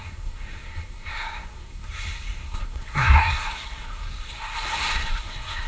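Water sloshing and splashing as a person swims through a muddy pool, with their breathing close by, in several short noisy bursts.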